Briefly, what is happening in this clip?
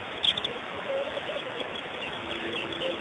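Birds chirping and calling over steady outdoor ambience at a waterhole: many short, high chirps throughout, with some lower calls.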